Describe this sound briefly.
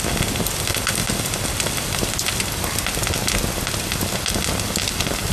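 Wood fire burning quietly in a fire pit, crackling with irregular small pops and snaps over a faint hiss.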